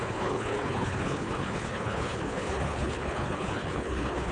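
Steady road traffic noise, with a deeper rumble from about three seconds in.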